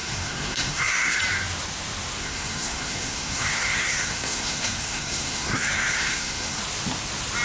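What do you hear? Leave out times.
A crow cawing repeatedly.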